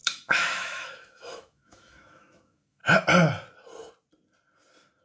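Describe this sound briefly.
A man's mouth and breath sounds while he eats a superhot chili pepper.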